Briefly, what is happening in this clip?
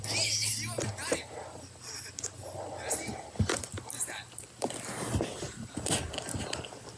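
Close-up chewing and mouth sounds from eating a fast-food burger: soft irregular smacking with scattered sharp clicks.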